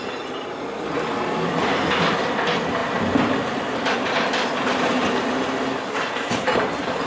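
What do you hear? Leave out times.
Rubbish truck at work: engine and hydraulic lifting and compacting gear running, with a rising whine and scattered metal knocks and clanks.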